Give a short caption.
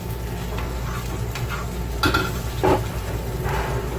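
Spatula scraping fried mutton liver across a flat tawa griddle and pushing it onto a plate.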